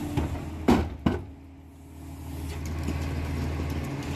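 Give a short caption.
A Peterbilt 348 garbage truck's diesel engine runs steadily behind a Heil Formula 5000 rear loader while plastic wheeled carts clank against the hydraulic cart tipper.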